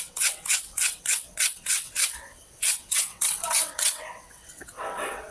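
Knife blade rasping in quick short strokes against the crisp breadcrumb crust of a deep-fried vegetable chop, about three crunchy scratches a second with a short pause about halfway; the sound shows how crunchy the crust is.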